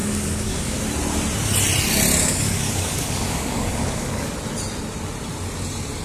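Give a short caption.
Road traffic.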